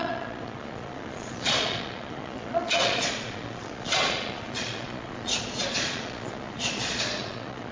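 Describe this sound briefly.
Martial-arts sparring contact.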